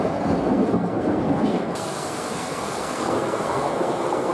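Hankyu electric train running at speed, wheels on the rails heard from the front of the cab. About two seconds in, the sound changes to a train heard from beside the track as it crosses a bridge over a small stream.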